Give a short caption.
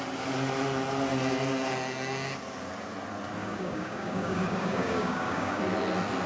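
Air-cooled two-stroke minimoto engines running hard as the pocket bikes lap the circuit. Their pitch rises and falls as the bikes accelerate, brake and pass.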